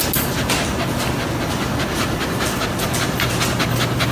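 A dog panting quickly and faintly, in a steady run of short breaths, with one light click near the start.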